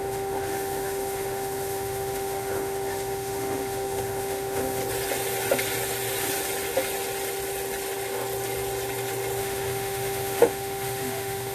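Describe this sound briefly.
Pork frying in hot oil in a pan.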